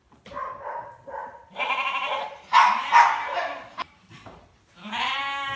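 Sheep bleating: about four wavering calls, the loudest about three seconds in, with a short click just after it.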